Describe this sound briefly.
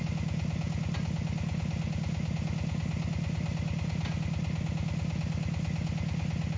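Hitachi ZX210F-5G excavator's diesel engine idling steadily with an even low pulse.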